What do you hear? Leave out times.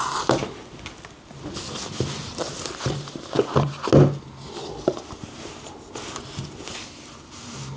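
Cardboard iPhone box being unsealed and opened by hand.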